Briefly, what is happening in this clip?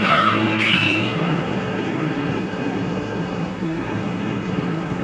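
Old film soundtrack of a car crash.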